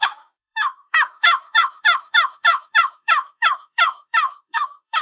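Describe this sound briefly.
Turkey yelps blown on a short tube call, a latex diaphragm stretched over a small canister.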